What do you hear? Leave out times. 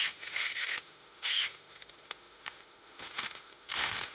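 Makita cordless drill spinning an ice auger into lake ice.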